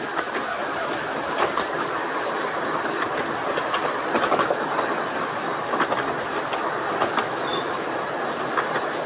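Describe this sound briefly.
Carriages of a 15-inch gauge miniature railway train rolling along the track: a steady running noise of wheels on rails, with irregular sharp clicks over the rail joints.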